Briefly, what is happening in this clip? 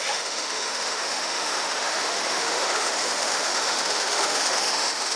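Gauge 1 live-steam model train running on its track.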